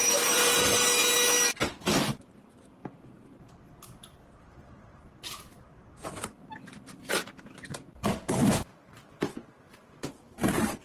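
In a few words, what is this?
vacuum cleaner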